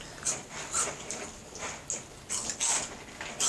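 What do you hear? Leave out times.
Crunchy spicy corn snacks (Hot Fries and Flamin' Hot Cheetos Puffs) being chewed.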